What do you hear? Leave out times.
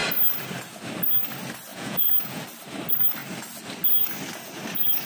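JBZ-OCM12 paper cup forming machine running a test on 22oz cups.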